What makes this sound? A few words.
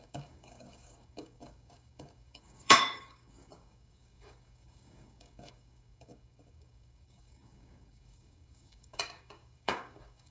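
whisk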